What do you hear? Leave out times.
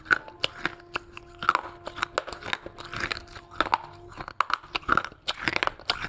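Close-up chewing of broken fired-clay shards: crisp, rapid cracking and crunching in the mouth.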